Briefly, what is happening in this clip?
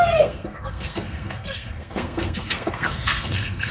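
Chickens.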